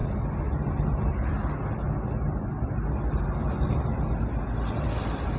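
Steady road noise of a moving car: a low engine and tyre rumble, with a higher hiss coming up about two and a half seconds in.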